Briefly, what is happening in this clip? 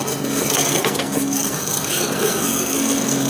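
Axial SCX10 scale RC crawler driving over sandy ground, its electric motor and gear drivetrain giving a steady whine, with scattered clicks and ticks.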